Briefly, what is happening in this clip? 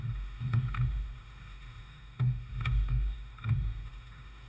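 J/24 keelboat under sail through chop.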